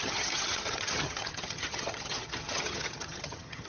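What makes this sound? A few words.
plastic bag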